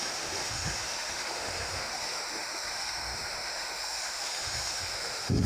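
Steady rush of running water. A low rumbling burst cuts in near the end.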